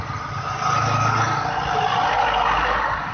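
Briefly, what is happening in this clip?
Street traffic: motor scooters and motorcycles passing, their engines rising and fading as they go by.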